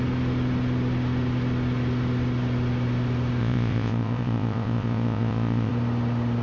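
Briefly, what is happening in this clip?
Extra 300 aerobatic plane's piston engine and propeller running steadily in level flight, heard on board as a constant engine tone under a rush of airflow.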